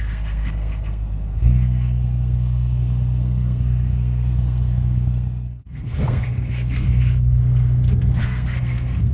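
Motorboat engine running with a steady low drone; it gets louder about one and a half seconds in, breaks off for an instant near six seconds, then runs on.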